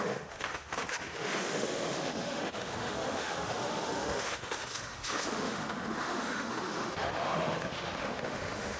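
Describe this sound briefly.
Skateboard wheels rolling over rough asphalt, with several sharp clacks of the board popping and landing during flip-trick attempts.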